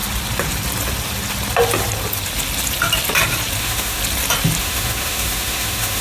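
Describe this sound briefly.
Crêpes sizzling in a pan of bubbling orange-zest caramel sauce, with a few sharp metal clinks of utensils against the pan.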